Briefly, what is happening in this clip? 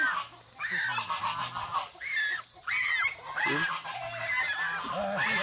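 African goose honking over and over, many short calls in a row, as it is held by hand after being caught: distress calls that sound sad.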